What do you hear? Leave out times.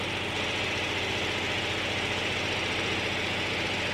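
Small petrol engine of a hydraulic log splitter running steadily.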